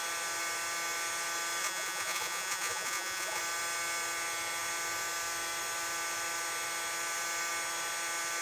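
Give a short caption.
Cheap hot air rework gun running steadily: its fan gives a constant whine of several fixed tones over a rushing hiss of air as it blows hot air onto a circuit board to melt the solder on surface-mount parts.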